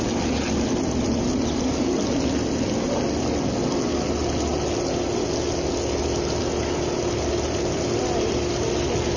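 Steady outdoor background: a constant high insect drone over an even low hiss, with a faint steady hum underneath.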